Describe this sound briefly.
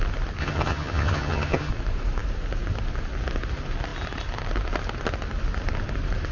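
Heavy rain falling steadily on wet paving and on the stall canopies overhead, with many single drops ticking close by.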